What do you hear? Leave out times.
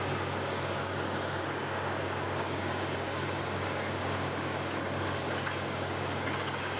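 Truck-mounted borewell drilling rig running hard, its engine and air-driven drilling hammer making a loud, steady pounding clatter.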